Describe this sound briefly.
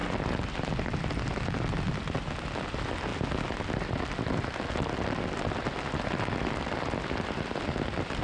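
Heavy rain falling steadily through the forest and drumming on a handheld umbrella.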